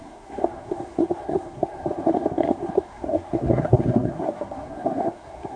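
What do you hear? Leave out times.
Muffled underwater noise picked up by an action camera's waterproof housing: water rushing and sloshing around the camera as it moves, swelling and fading in surges.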